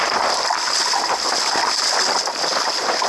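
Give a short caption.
Choppy sea water sloshing and splashing against the hull of an RTM Tempo sit-on-top kayak as it is paddled, with the paddle blades dipping in and wind on the microphone.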